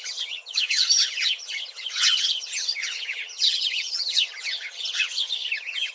Sound effects > Animals
Flock of sparrows chirping. Location: Poland Time: November 2025 Recorder: Zoom H6 - SGH-6 Shotgun Mic Capsule